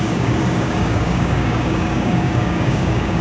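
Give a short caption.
NJ Transit double-deck MultiLevel passenger coaches rolling past along the platform track: a steady rumble of wheels on rail with a constant hum of several steady tones.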